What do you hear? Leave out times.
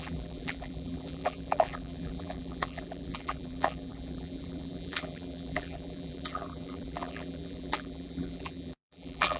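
A metal spatula clinking and scraping against an aluminium cooking pot while a pea and potato curry is stirred, in short irregular knocks over a steady low hum and faint hiss.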